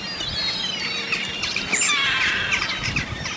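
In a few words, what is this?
gulls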